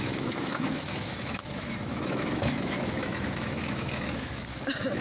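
Golf cart engine running as the cart pushes through woodland brush, crushing sticks and dry leaves under the tyres, with a sharp crack of a branch about a second in.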